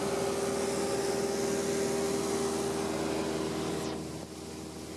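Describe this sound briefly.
Single-engine light aircraft's piston engine and propeller droning steadily, heard inside the cabin.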